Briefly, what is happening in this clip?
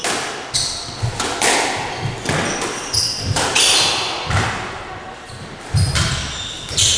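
Squash rally.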